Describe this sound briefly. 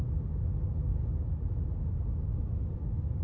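Steady low road rumble inside a car's cabin while driving at highway speed.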